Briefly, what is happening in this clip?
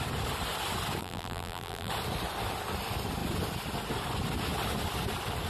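Wind buffeting the microphone in a steady, gusting rumble over the wash of ocean waves against the rocks below.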